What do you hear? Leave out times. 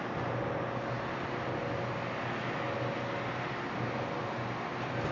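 Industrial machinery running steadily: a loud, even drone with a constant low hum and a steady higher tone.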